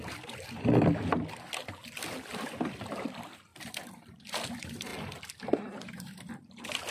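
Water splashing, dripping and sloshing as a wet gill net is pulled in over the side of a small boat, with irregular knocks and rustles of handling. A brief voice comes about half a second in.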